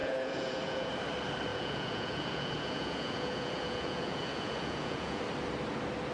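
Odakyu Series 4000 electric train pulling into a subway platform and braking to a stop. It makes a steady rumble with a steady high whine over it.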